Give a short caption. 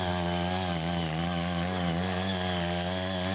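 Ching Yee mini rotary tiller's small petrol engine running hard while its rotary tines dig and weed through unworked, weed-covered ground. The engine note is steady.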